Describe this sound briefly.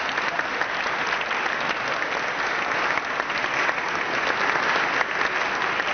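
Many people applauding, a long, steady round of clapping that neither swells nor dies away.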